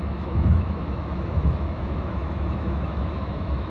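Steady low rumble of a car driving, road and engine noise, with a couple of brief low thumps in the first two seconds.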